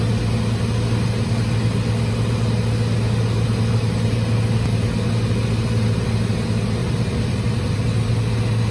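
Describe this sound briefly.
Cessna 206H Stationair's six-cylinder Lycoming IO-540 engine and propeller droning steadily in cruise-descent, heard from inside the cabin.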